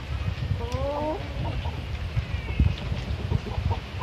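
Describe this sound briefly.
Chickens clucking.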